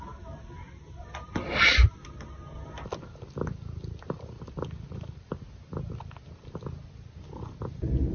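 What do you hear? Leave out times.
Domestic cat sounds, quiet overall.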